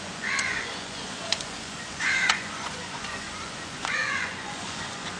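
Crows cawing in the background: three harsh calls, roughly two seconds apart, with a couple of light clicks between them.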